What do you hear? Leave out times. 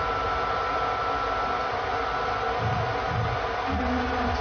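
Stepper-driven axes of a Milo v1.5 mini CNC mill moving the touch probe during a corner-probing routine.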